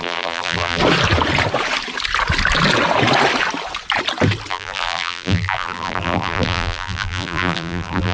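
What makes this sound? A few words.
canoe paddle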